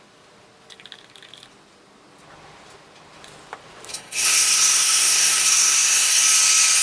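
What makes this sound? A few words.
heat gun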